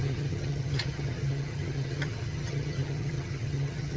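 Steady low hum of convenience-store equipment such as refrigerated coolers or ventilation, with a few faint clicks.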